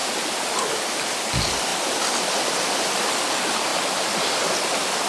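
Mountain river water rushing steadily over rocks, with one dull low thump about one and a half seconds in.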